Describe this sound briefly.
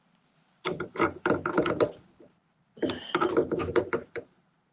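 Metal clicking and clattering of a pillar drill's chuck being loosened and tightened by hand while a milling cutter is swapped for a twist drill. It comes in several uneven bursts with pauses between.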